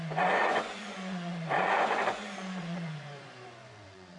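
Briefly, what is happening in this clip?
Toyota Voxy ZRR80W's 2.0-litre four-cylinder engine free-revving through a BLITZ NUR-SPEC OVAL Ti quad-tip stainless and titanium exhaust.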